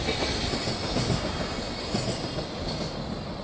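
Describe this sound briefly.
Long container freight train rolling past, its wagon wheels clicking over the rail joints in a steady run.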